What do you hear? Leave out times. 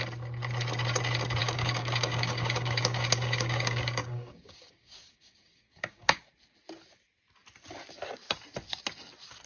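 Sewing machine running steadily, stitching through a fabric strap.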